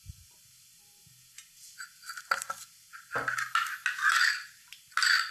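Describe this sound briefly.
A metal spoon scraping and clinking in a ceramic bowl of marinade, in three or four short strokes as the sauce is stirred and scooped.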